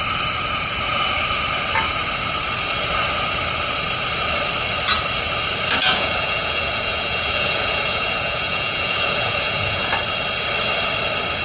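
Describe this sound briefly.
Camping lantern burning with a faint steady hiss.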